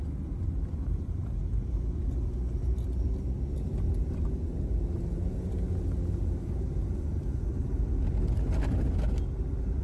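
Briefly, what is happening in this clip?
A car's engine and tyre rumble heard from inside the cabin while driving along a road, a steady low rumble throughout.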